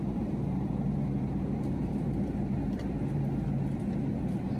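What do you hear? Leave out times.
Steady low hum and rumble of a store's refrigerated aisle, with about five short sharp clacks as plastic yogurt cups are dropped into a plastic shopping basket and the basket is handled.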